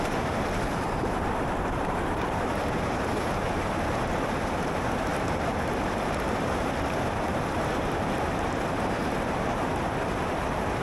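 Steady rush of river water flowing over a wide riffle, with a little wind on the microphone.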